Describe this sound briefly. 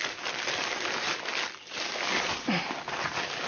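Plastic padded mailer crinkling and rustling as it is handled by hand, in an irregular run of crackles.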